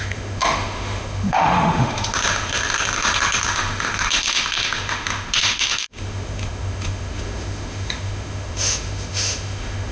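Aerosol spray paint can being shaken, its mixing ball rattling rapidly for about three and a half seconds, after a couple of clicks as the can is handled. Near the end, a few faint short hisses of spray.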